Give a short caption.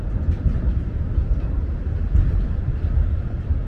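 Freight train of tank wagons rolling past close by: a steady low rumble of wheels on rail that grows a little louder, with occasional sharp clicks.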